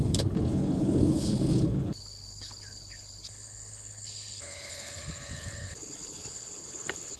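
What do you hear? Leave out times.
A car being driven.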